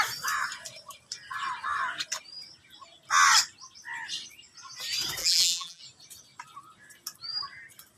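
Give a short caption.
A flock of house crows and mynas calling in short, harsh bursts at a food bowl, with wing flaps as birds jostle and fly up.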